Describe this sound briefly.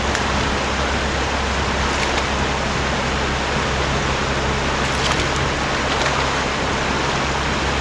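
Steady rushing of river water over a riffle.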